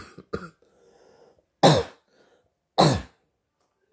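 Two loud coughs about a second apart, after two shorter, softer coughing or throat-clearing sounds right at the start.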